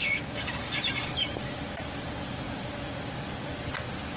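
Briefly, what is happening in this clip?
Small birds chirping and twittering in two spells, with a few sharp isolated clicks and a faint steady low hum underneath.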